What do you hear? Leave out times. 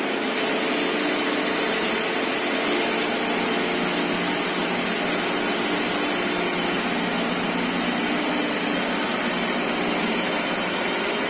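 High-speed tissue-paper slitting machine running: a steady, even machine noise with a few faint steady tones in it.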